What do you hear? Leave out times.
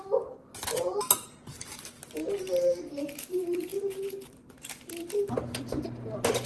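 A young child singing to themself, with sharp clicks and knocks of kitchen utensils and dishes throughout.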